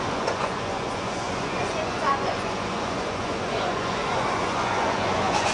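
Steady background hubbub of a busy food stall, with indistinct voices of people talking and a constant low rumble, broken by a few brief knocks.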